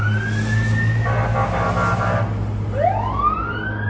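Emergency vehicle siren wailing in slow sweeps: the pitch climbs, breaks off, then climbs again and starts to fall near the end. A steady low hum runs underneath.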